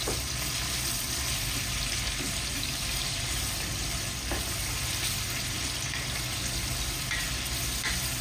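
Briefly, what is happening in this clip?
Sliced onions frying in hot vegetable oil in a steel pot, with a steady sizzle.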